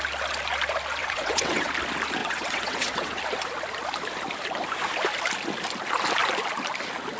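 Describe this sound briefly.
A shallow creek runs steadily over a gravel and pebble bed. Now and then there are sharp splashes and knocks from wading boots and hands moving the stones in the water.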